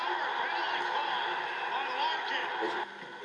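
Televised hockey game: arena crowd noise with a commentator's voice faint beneath it. It drops away suddenly about two and a half seconds in, leaving the commentator's voice alone.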